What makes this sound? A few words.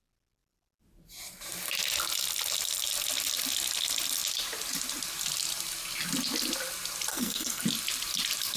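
water tap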